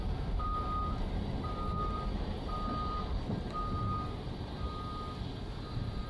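Reverse alarm on a rough-terrain forklift beeping about once a second, a single steady tone, over a low rumble. The beeps grow a little fainter in the second half.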